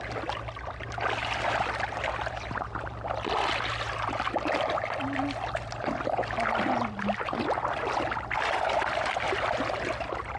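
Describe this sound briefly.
Hands splashing and churning shallow muddy water in irregular bursts, as children grope through the mud by hand for fish.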